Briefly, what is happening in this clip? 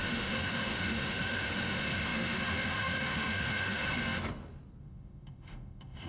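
Battery-powered remote racking motor drive unit running steadily with a whine as it turns the racking mechanism of a GE Magne-Blast breaker in toward the connected position.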